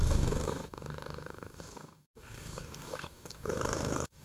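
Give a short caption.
Domestic cats purring, a low rumble that swells and fades with each breath.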